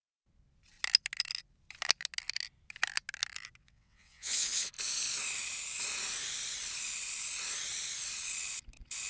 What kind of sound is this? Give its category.
Sound effects > Objects / House appliances